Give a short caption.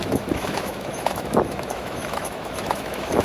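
Hoofbeats of a young grey Arabian colt cantering under a rider on hard, dusty dirt.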